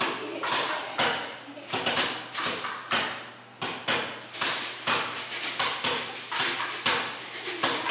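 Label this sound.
drum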